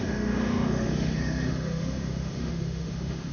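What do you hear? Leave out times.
Road vehicle engine noise: a steady low hum.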